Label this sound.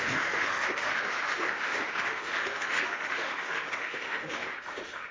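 audience applause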